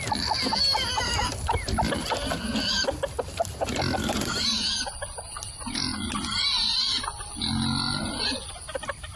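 Chickens clucking in quick runs of short notes, with a few rising squawks, as the flock comes out of the coop. About halfway through the sound cuts to quieter, lower sounds.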